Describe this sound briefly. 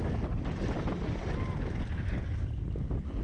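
Wind buffeting the action camera's microphone with a dense low rumble, mixed with mountain bike tyres running over a dirt trail at speed and scattered short knocks and rattles from the bike.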